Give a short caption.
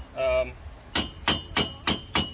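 A mallet striking a spare tire carrier mount on a Polaris RZR's roll cage, knocking it into position to set its height. Two spaced hits.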